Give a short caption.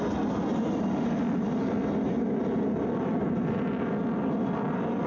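Steady, loud jet engine noise from a twin-engine delta-wing canard fighter jet flying a display manoeuvre overhead.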